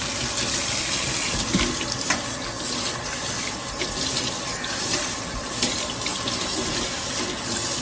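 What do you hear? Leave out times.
Kitchen faucet running steadily into a stainless steel sink while a small dog is washed by hand under the stream, with a few light knocks.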